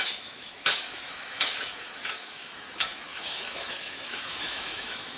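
A commotion picked up by a home security camera's microphone: a steady hiss with four sharp knocks or bangs in the first three seconds.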